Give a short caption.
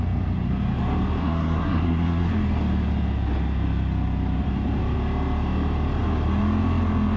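Side-by-side UTV engine running at trail speed, its pitch rising and falling with the throttle.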